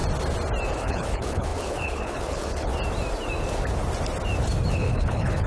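A small bird gives a string of short, high, falling chirps, about two a second, over a faint low rumble of wind.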